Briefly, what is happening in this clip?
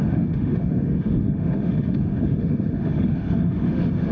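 Steady low rumble of wind buffeting the microphone, mixed with tyre and road noise from a folding bike riding on asphalt.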